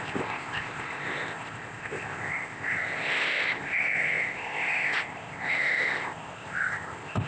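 Crows cawing, faint: a run of about five harsh caws, starting about two and a half seconds in.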